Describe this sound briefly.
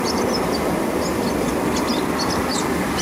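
Small birds chirping in short, high calls over a faint low rumble.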